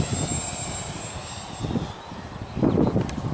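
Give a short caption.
Radio-controlled model airplane flying.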